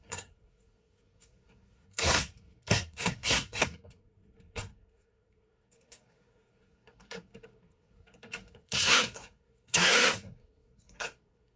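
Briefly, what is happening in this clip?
Cordless drill/driver with a socket running nuts down onto the studs of an air-conditioner mounting plate in short bursts, several times over, with pauses between.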